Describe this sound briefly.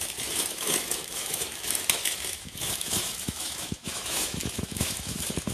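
Clear plastic packaging bag crinkling and rustling as headphones are handled and pulled out of it, with light clicks and knocks of the gear against the cardboard box and tray.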